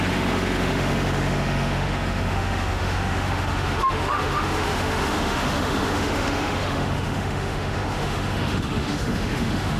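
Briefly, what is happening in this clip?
Tractor engines running steadily as a column of tractors drives past, their pitch shifting gradually as machines come and go.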